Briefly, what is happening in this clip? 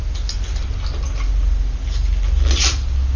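Cardboard toy packaging being torn by hand in short rips.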